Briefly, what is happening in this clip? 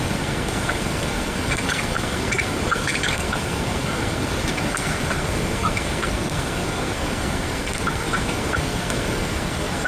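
Crimson rosella cracking and husking sunflower seeds with its beak: faint, irregular clicks and cracks that come in small clusters.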